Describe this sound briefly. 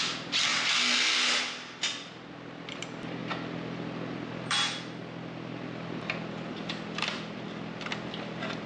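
Cordless driver running in short bursts as caster bolts are driven into a steel table leg, with clanks and knocks of a bench grinder being handled on a steel table top. A steady low hum runs underneath.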